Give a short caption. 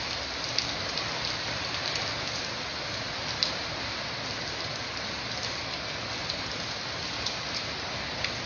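Heavy storm rain pouring down steadily onto a swimming pool and its screen enclosure, an even hiss with many sharp drop ticks scattered through it.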